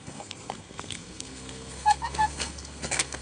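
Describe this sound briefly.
A cat eating kibble from a bowl: irregular chewing crunches and wet mouth clicks.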